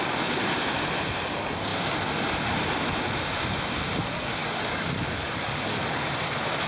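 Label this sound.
ocean waves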